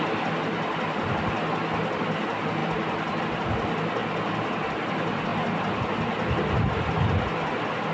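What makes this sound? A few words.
room noise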